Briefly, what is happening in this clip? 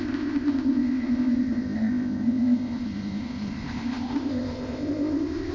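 Sport motorcycle engine running hard at high revs at around 240 km/h, heavily mixed with wind rush.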